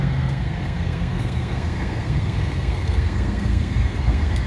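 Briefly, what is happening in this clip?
Steady low rumble of motor vehicles and road traffic.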